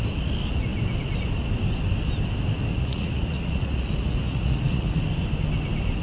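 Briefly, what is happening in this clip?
Small songbirds giving short, high chirps scattered throughout, over a low steady rumble and a steady high hum. A brief low thump late on.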